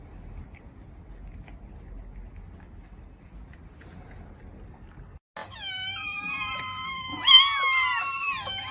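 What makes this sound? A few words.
kittens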